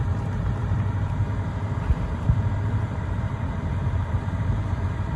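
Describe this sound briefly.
John Deere 6155R tractor's diesel engine running steadily as the tractor pulls a Pöttinger tillage implement slowly across the field.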